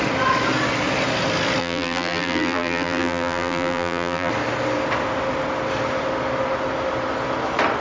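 Steady mechanical drone of a car ferry's machinery, with a constant hum over a low engine rumble, and a single sharp clank near the end.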